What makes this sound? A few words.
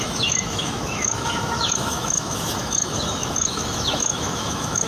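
insect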